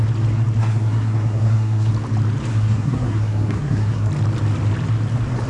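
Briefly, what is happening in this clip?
A motorboat's engine running steadily.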